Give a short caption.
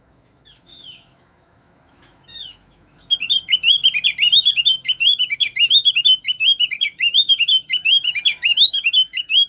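Female opyor bird calling to the male.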